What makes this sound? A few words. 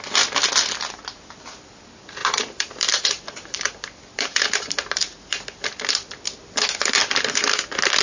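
plastic bag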